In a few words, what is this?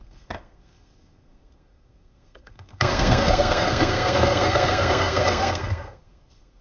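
food processor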